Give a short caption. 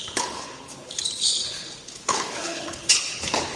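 Tennis serve and rally on an indoor hard court.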